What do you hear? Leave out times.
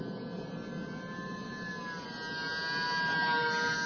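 Electric motor and propeller of a small RC model Icon A5 seaplane whining as it flies low past.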